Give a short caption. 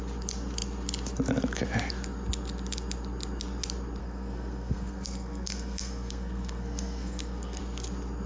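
Small 3D-printed plastic parts of a WDT tool clicking and creaking as fingers press them together and seat them.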